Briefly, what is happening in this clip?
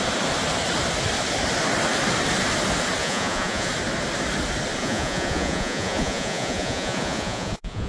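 Ocean surf breaking, with wind on the microphone.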